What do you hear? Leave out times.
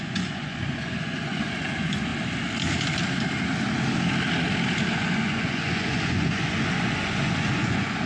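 Street traffic noise: a steady rumble of passing cars.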